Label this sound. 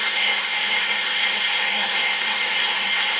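lathe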